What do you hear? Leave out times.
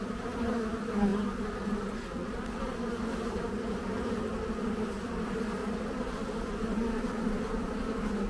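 Honeybees buzzing at a hive entrance: a steady hum of many bees flying in and out.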